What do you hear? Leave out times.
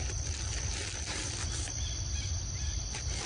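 Outdoor ambience dominated by a steady, high-pitched insect drone, with a low rumble underneath and scattered short clicks and rustles.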